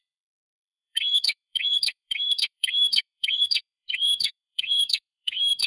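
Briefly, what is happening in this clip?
A prinia (prenjak) calling.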